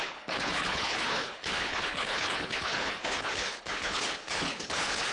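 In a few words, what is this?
firecrackers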